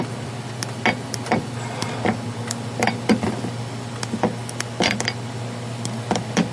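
Lindt milk chocolate bar being snapped into pieces by hand and dropped into a stainless steel bowl: a dozen or so faint, sharp, irregular snaps and clicks.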